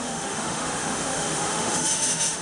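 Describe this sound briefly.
Pacific Y420A automatic meat bandsaw running steadily.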